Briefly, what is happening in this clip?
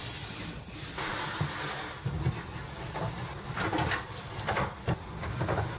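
Knocks, clunks and scrapes of furniture being handled: a wooden dresser drawer worked and a rattan chair shifted.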